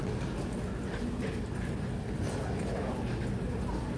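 Footsteps of several people walking up a concrete ramp, irregular hard steps over a steady low rumble of suitcase wheels rolling on the concrete.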